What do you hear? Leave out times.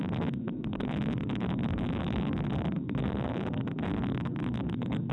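Loud, steady rumbling noise from riding along a snowy forest trail, with wind buffeting the microphone of the camera carried by the rider.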